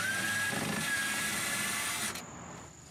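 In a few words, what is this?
power drill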